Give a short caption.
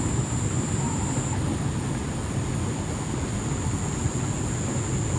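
Steady outdoor background: a constant high-pitched hiss over a low hum, with no distinct events.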